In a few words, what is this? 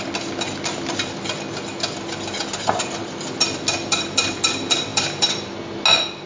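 spoon stirring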